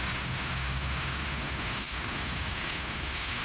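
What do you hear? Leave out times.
A jet of water from a garden hose splashing onto leaves and soil: a steady hiss of falling water.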